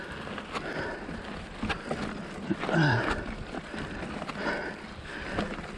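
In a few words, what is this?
breathing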